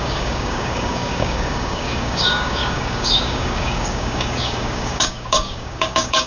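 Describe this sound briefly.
Vintage SMC Laguna ceiling fan running with a steady low hum, birds chirping faintly in the background.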